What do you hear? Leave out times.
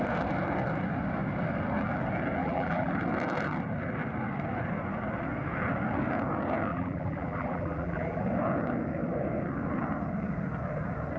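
F-15C Eagle fighters' Pratt & Whitney F100 turbofan jet engines at takeoff power as the jets lift off and climb away: a loud continuous jet roar.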